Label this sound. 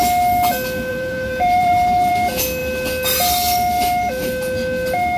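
crossing alarm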